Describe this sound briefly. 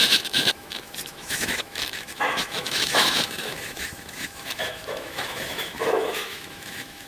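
Irregular light clinks, knocks and rustling of dishes and a spoon being handled, in short scattered bursts.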